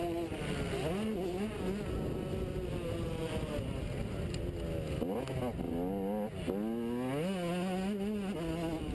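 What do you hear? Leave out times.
Yamaha YZ125 two-stroke motocross engine at race pace, its pitch climbing and dropping again and again as the rider accelerates and backs off around the track.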